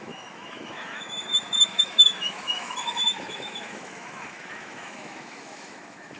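Busy street ambience: background crowd voices and a motorcycle passing, with a rapid run of high-pitched ringing beeps from about one to three and a half seconds in.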